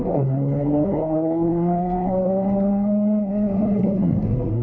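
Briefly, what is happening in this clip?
Volkswagen Golf 2 GTI 16V race car's four-cylinder engine, heard from inside the cabin.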